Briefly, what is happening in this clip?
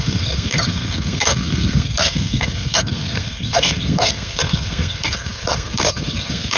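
A metal spatula stirring minced pork in a steel wok, scraping and clinking against the pan in irregular strokes over a low frying sizzle.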